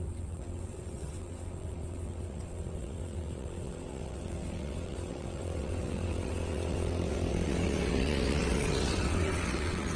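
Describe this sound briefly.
Motor vehicle engine noise passing by.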